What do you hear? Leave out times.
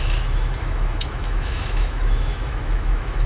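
Handling noise from a laptop's bottom case being moved about on bubble wrap: scattered clicks and a few brief crinkling rustles over a steady low rumble.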